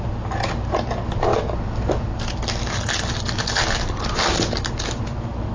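Foil wrapper of a Panini Crown Royale card pack crinkling and tearing as it is ripped open by hand. Short crackles come thicker about halfway through, with the loudest about four seconds in.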